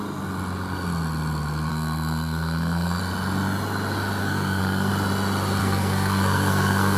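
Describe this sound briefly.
Kubota farm tractor's diesel engine working under load as it drags a rotary tiller through flooded paddy mud.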